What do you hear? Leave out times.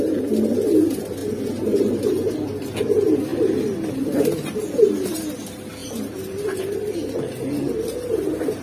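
A flock of caged Mookee pigeons cooing, many coos overlapping continuously.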